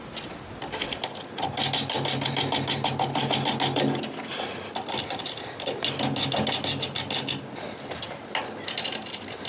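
Stainless steel nuts being run by hand onto M6 stainless threaded screws: quick, light metallic clicking and rattling in three spells.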